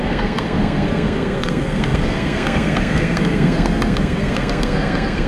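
Wind buffeting the microphone of a bike-mounted camera and tyres rolling on a paved path while cycling, a steady rumble with a few faint clicks.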